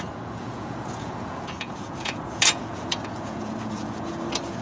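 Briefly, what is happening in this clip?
Cordless power tool running in the bolts of a car's front brake caliper bracket, in several bursts.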